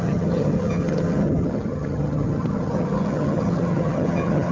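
Performance race boats' engines running at speed across the lake, a steady low hum with a few held tones.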